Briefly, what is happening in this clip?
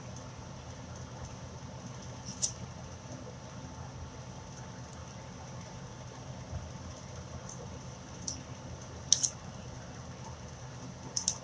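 Light, scattered clicks and taps of small craft tools and plastic applicators against a board, about eight in all at irregular intervals, over a steady low room hum.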